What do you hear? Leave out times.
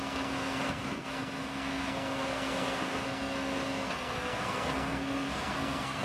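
Komatsu PC30 mini excavator running and being worked, with the boom, arm and swing in motion. A steady engine hum breaks off and resumes several times.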